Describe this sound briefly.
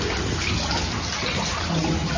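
Water running steadily in a cave, a constant rush with a few faint drips.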